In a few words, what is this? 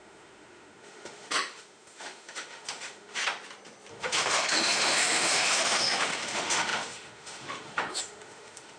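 garage door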